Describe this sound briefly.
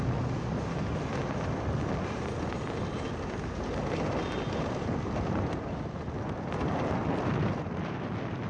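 Wind buffeting the microphone over the rumble of a moving vehicle and the engines of motorcycle traffic around it, a loud, uneven rumble throughout.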